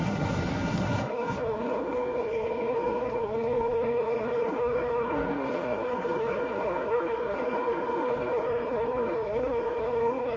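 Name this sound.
train horn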